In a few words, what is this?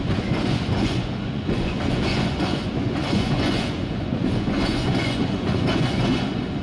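freight train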